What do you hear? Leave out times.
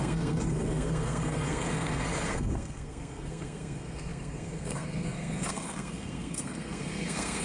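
Roadside traffic: a steady motor-vehicle hum.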